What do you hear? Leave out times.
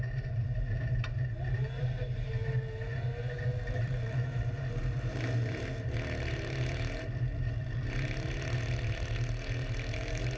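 Citroën 2CV cross car's air-cooled flat-twin engine, heard from inside the cockpit while driving hard, revving up and dropping back several times over a steady low rumble.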